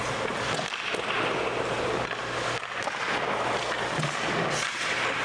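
Hockey goalie's skate blades scraping and carving on the ice as he drops and pushes side to side across the crease, with a few short knocks from pads or stick on the ice, over a low steady hum.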